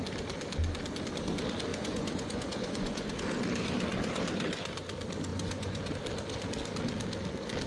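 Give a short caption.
Lego toy train motors running the trains around plastic track with a steady whir.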